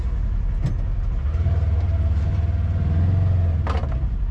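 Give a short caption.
Polaris Ranger Highlifter XP 1000 side-by-side's twin-cylinder engine running steadily at low speed as it drives out of a creek bed. There is a deep, steady rumble and a few sharp knocks.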